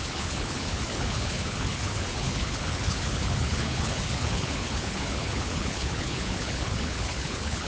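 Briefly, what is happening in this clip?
Steady rain, an even hiss of falling drops.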